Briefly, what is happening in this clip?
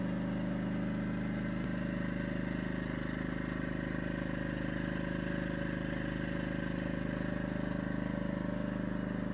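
Yamaha EF1000 portable generator's small petrol engine running steadily at constant speed.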